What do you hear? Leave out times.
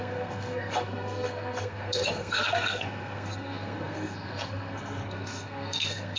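Steel skimmer scraping and clinking against a steel pot while vermicelli is stirred, with the dry strands rustling.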